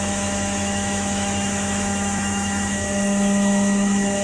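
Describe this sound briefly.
CNC vertical milling machine cutting a 6061-T6 aluminium part under flood coolant.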